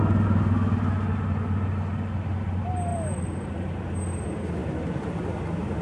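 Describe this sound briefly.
Road traffic.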